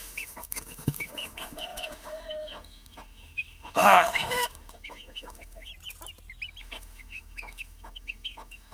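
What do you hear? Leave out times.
Aseel chicks cheeping.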